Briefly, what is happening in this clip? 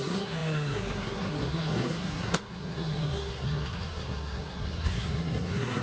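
Mercedes-Benz ML500 (W166) twin-turbo V8 running through its valved exhaust with the valves open, revved again and again so the note rises and falls repeatedly. A few sharp cracks break through.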